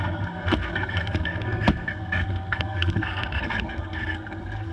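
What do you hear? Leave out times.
A tractor-drawn anhydrous ammonia toolbar at work in the field: the tractor's diesel engine drones steadily under constant clicking and rattling from the implement and its row units running through the soil.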